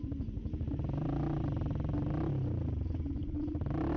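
Motorcycle engine pulling away from low revs and accelerating. Its pitch climbs and drops back at two gear changes.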